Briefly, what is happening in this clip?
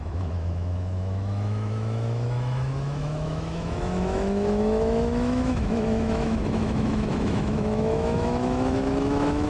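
Kawasaki ZX-6R's inline-four engine on its stock exhaust, heard from the saddle over wind rush.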